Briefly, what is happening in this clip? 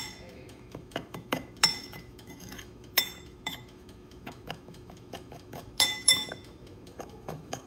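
A metal spoon stirring seasoned flour in a glass bowl. It scrapes and knocks against the bowl in irregular clinks, and the few hardest strikes ring out.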